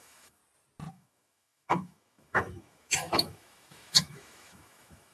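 A stylus tapping and clicking against a pen tablet while handwriting: about six short, sharp clicks at irregular spacing, starting about half a second in.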